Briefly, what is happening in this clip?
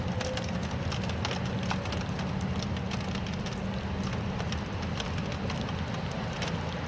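Steady rain falling, with a dense patter of close drop impacts ticking and crackling on a surface and a low hum underneath.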